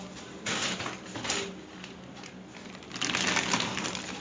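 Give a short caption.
White parcel wrapping crinkled and crumpled by hands as it is handled.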